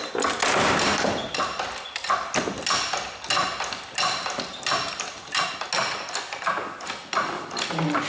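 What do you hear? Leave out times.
Repeated metallic clanks, knocks and thuds as a bus diesel engine block is turned upright on wooden pallets with a hydraulic engine crane.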